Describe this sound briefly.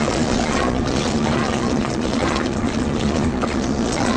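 Thick curry gravy with bell peppers simmering in a pot, bubbles popping and blipping steadily, with a silicone spatula stirring through it now and then.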